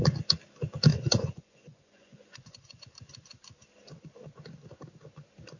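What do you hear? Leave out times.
Computer keyboard typing.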